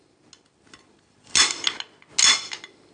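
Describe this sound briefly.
Scattered light metallic clicks and taps of a screwdriver and fingers working on a hard drive's bottom magnet bracket and its screw: single sharp clicks and a few quick clusters, with short quiet gaps between them.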